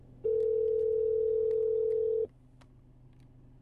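Telephone ringback tone over the car's hands-free phone system: one steady ring, starting about half a second in and lasting two seconds. It signals that the dialled number is ringing while the call connects.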